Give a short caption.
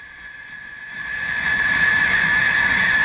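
Electric motor of a Yamaha R5 converted to an electric motorcycle, whining as it runs.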